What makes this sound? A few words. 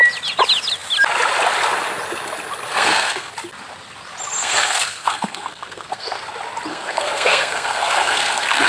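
birds and splashing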